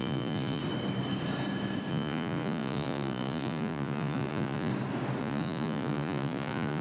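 R62A subway train pulling into an underground station: a steady rumble of wheels on rail, with a high wheel squeal that fades out about two seconds in and two short hisses a little past halfway.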